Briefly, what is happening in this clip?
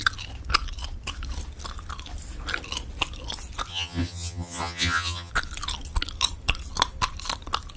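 Spearmint gum chewed close to the microphones.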